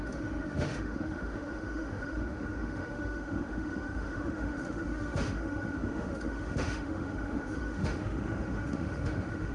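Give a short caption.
Chicago Pneumatic 100 hp two-stroke semi-diesel engine, started on compressed air and running slowly.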